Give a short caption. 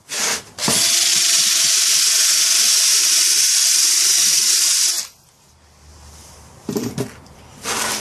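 Makita cordless drill spinning a small flap sander against a rusty steel Disston handsaw blade, polishing it: a steady motor whine under a loud hiss of abrasive on steel.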